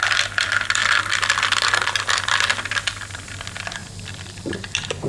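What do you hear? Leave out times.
Iced cola sucked up through a stainless steel straw.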